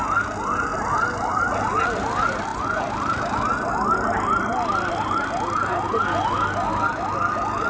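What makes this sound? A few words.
siren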